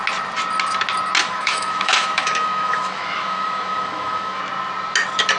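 Plastic spoon clicking and scraping against a glass bowl while stirring semolina (suji) batter freshly mixed with Eno fruit salt. The taps are irregular, the loudest about two seconds in, with a quick cluster around four and a half seconds in, over a faint steady high whine.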